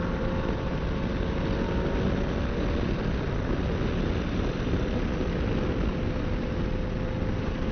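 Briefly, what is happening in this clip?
Honda NC750X motorcycle cruising at speed: steady wind rush on the camera microphone over the parallel-twin engine's low drone, with a faint steady whine that creeps slightly up in pitch.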